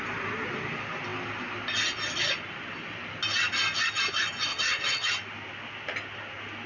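Hand file rasping across the edge of an iron meat cleaver blade: a short run of strokes about one and a half seconds in, then a quicker run of about eight strokes lasting two seconds.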